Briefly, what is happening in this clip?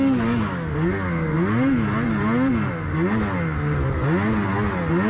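Snowmobile engine revving up and down over and over, about a dozen swells, as the throttle is worked riding through snow, with a steady hiss underneath.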